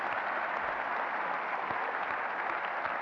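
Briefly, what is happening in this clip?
Large audience applauding, a dense steady clapping that holds at full strength.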